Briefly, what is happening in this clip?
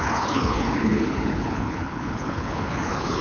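Steady road traffic noise.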